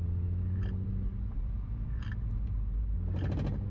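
Single-turbo BMW 135i with an N54 inline-six, heard from inside the cabin while driving: a steady low drone of engine and road noise, with a faint higher tone in the first second or so and a few light ticks.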